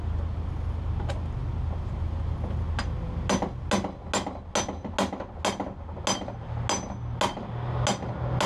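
A claw hammer striking a hand impact driver about a dozen times, roughly two blows a second, each a sharp metallic strike with a short ring. The blows shock a torqued-down bolt in a Honda CB750 engine case to start it loosening without stripping it.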